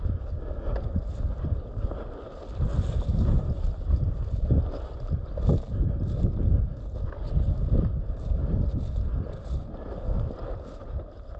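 Wind buffeting the microphone in a low, gusty rumble, with a run of brushing swishes from footsteps wading through tall dry grass, about one or two a second.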